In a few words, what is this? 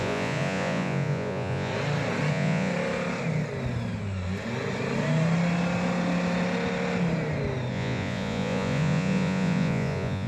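car engine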